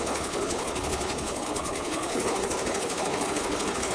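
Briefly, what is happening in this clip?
Bernina sewing machine stitching a tapered decorative appliqué stitch.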